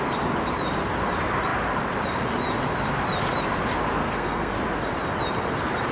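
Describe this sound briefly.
Birds chirping over a steady background rush.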